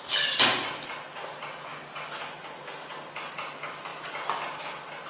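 Sellotape pulled off a desk tape dispenser and cut on its blade: a loud rip in the first second. Then quieter crinkling and tapping as the tape is pressed onto a folded drawing-paper cube.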